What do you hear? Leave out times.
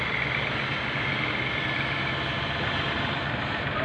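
Combine harvester's engine running steadily as the tracked machine climbs up onto a trailer.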